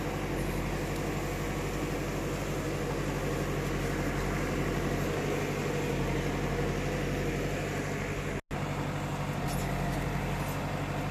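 Diesel engine of an Escorts Digmax backhoe loader running steadily while it works, with a split-second dropout about eight and a half seconds in.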